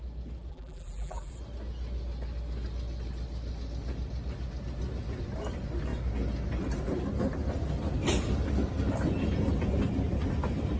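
Short freight train behind EMD diesel road-switcher locomotives, drawing closer. A low diesel rumble grows louder over the second half, with the wheels clicking and knocking over rail joints and one sharp knock about eight seconds in.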